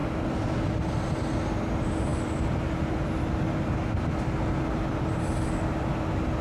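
Steady low rumble of a car heard from inside the cabin, with a faint constant hum and a couple of small knocks.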